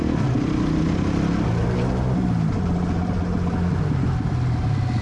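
Trail motorcycle engine running through a new aftermarket full-system exhaust while riding slowly, its note stepping up and down with the throttle in the first half, then settling into a lower, even pulsing at low revs.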